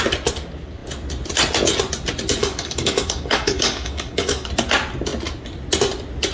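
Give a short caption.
Typing on a computer keyboard: quick, irregular key clicks with occasional louder strokes, over a faint low hum.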